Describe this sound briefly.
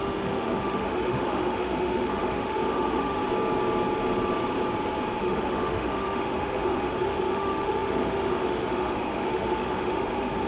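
Tractor engine running at a steady speed while pulling a hay rake: a constant drone with a few held whining tones that do not change.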